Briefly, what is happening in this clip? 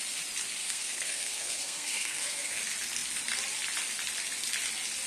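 Heavy tropical rain falling steadily, a dense hiss with the patter of many drops.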